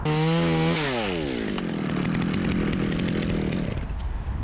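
Chainsaw engine revved hard at full throttle for under a second, then the revs fall away quickly as the throttle is released, and it keeps running lower and rougher, settling toward idle.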